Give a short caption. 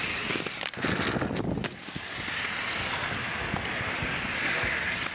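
Aggressive inline skate wheels rolling over concrete, a steady gritty rolling noise with scattered sharp clicks and knocks.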